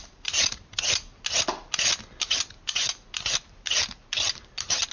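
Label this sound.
peeler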